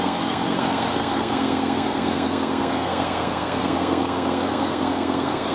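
Steady machinery hiss with a constant low hum, unchanging throughout.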